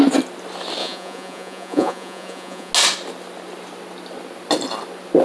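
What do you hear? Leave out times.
Thin disposable plastic water bottle being drunk from and handled: scattered clicks and crackles of the plastic with a few gulps.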